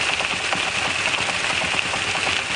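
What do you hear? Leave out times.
Electric wheat threshing machine running.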